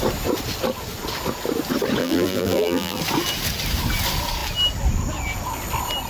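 Lions growling and snarling, loudest about one and a half to two and a half seconds in, then quieter.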